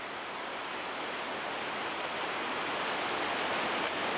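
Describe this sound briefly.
A waterfall and whitewater rushing.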